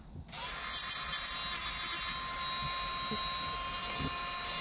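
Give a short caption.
Blackheart JD700 electric nail drill (e-file) whirring as its bit grinds builder gel off a toenail.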